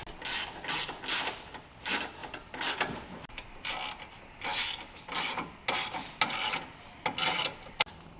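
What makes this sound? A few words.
ratchet wrench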